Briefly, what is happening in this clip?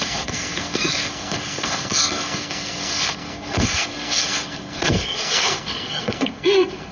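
Breathing in and out through a centre-mounted swimmer's snorkel tube, with thumps from arm strokes on a foam kickboard and turf.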